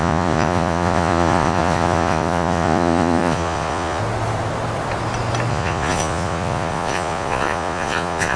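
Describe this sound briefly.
Light metal clicks and taps of a brass hand air pump's rods, wooden handle and fittings being handled and fitted together, over a steady low hum.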